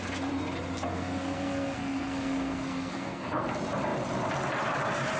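Liebherr R944 crawler excavator's diesel engine and hydraulics working steadily as the machine swings back and lowers its bucket. The steady hum changes tone a little past halfway, as the hydraulic load shifts.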